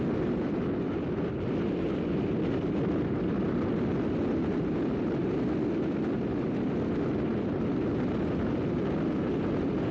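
Steady rumble of a car driving along a city street: road and engine noise that stays level throughout.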